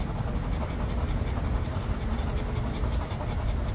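A metal coin scratching the coating off a scratch-off lottery ticket, a steady scratching.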